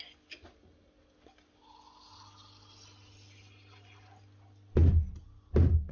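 Two heavy knocks about a second apart, the steel piston of a Bosch GSH 27 breaker being rapped down on the workbench to jar loose the striker that is stuck inside it with dried grease. A few light metal clicks come before them.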